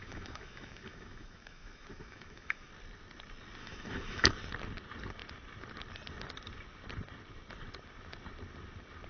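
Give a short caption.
Mountain bike rolling over a rough gravel and dirt trail: steady tyre noise with the bike rattling and occasional sharp knocks.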